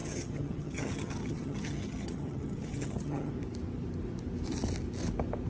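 Paper liner being peeled back from the frozen surface of a pint of ice cream, in several short papery tearing and rustling bursts.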